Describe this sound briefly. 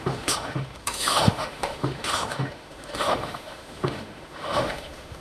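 Metal spoon stirring and scraping cooked bottle-gourd greens and dried fish around a metal pot, over a low frying sizzle.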